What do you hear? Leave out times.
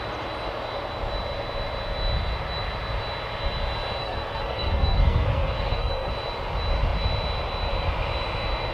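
Boeing 767 airliner's turbofan engines running at idle as it begins to taxi.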